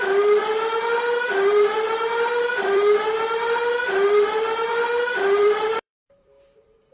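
A television's earthquake early-warning alarm sounding after its countdown has reached zero: a loud rising tone, repeated about once a second, which means the earthquake's shaking is arriving. It cuts off suddenly with about a second and a half to go.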